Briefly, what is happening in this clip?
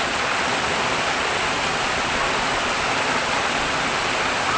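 Water spilling in a steady, even rush into a stone-lined pool, churning white where it enters.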